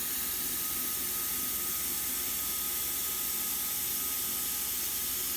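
Steady running noise of a shop air compressor, with a thin steady tone above it. A CNC router's gantry is jogging along the y-axis with its spindle off, but it is too quiet to be heard over the compressor.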